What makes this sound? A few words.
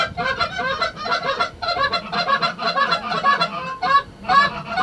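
goose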